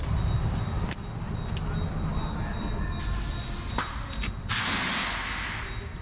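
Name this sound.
air hose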